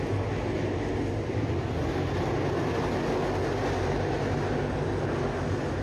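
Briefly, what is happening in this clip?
A field of dirt late model race cars with GM 604 crate V8 engines running laps, blending into a steady, dense engine drone with no single car standing out.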